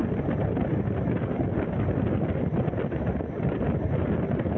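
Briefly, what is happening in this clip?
Steady wind buffeting the microphone over the rumble of a passenger train running at full speed, heard from its open door.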